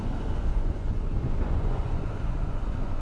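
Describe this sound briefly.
Motorcycle engine running at road speed, with wind rumbling heavily on the rider-mounted microphone.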